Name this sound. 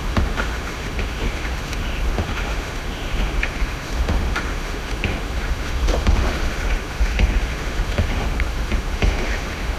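kayak paddle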